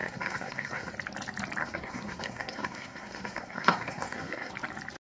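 Coconut-milk fish curry simmering in a pan, a steady patter of small bubbles popping, with one louder pop about four seconds in. The sound cuts off abruptly just before the end.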